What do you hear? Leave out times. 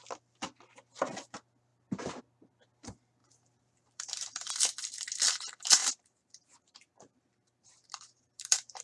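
A wrapped Masterpieces hockey card box being torn open and its foil card packs handled and ripped open: irregular bursts of tearing and crinkling with short pauses between them.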